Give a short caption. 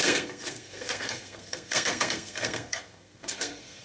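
Hands working the sheet-metal top cover of a Sanyo VHR-7700E video recorder loose.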